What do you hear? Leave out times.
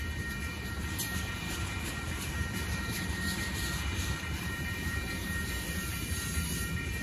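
Freight cars of a long Union Pacific manifest train rolling past at a grade crossing: a steady low rumble of wheels on rail.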